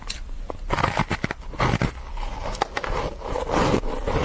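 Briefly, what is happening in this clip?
Close-miked crunching as a stick of frozen ice foam coated in matcha powder is bitten and chewed: a dense, unbroken run of quick crisp crackles.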